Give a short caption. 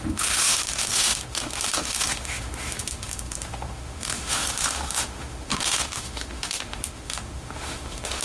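Paper and plastic packaging rustling and crinkling in irregular bouts as items are handled and set into a cardboard mailer box filled with shredded kraft paper, with light taps and clicks among the rustles.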